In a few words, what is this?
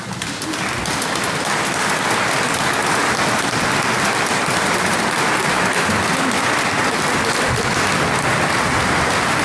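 applause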